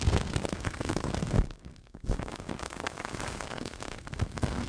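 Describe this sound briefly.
Close-miked squishing and crackling of cloud slime and plastic wrap being pressed and pulled by hand, going on in long stretches with two short pauses.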